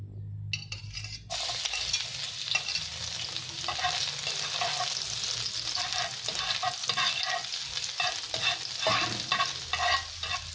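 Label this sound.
frying garlic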